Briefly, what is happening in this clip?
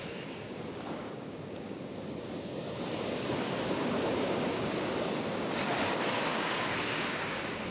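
Ocean waves washing on a shore: a steady rush that swells and ebbs in slow surges.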